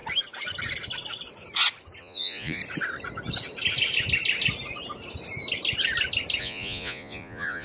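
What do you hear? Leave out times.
A flock of rainbow lorikeets chattering and screeching while they feed: rapid, rasping pulsed calls from many birds at once, overlapping in bouts that keep coming.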